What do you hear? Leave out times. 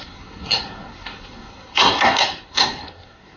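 Spanner working the nut off the upper control arm's ball joint.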